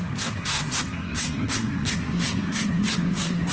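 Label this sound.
rubbing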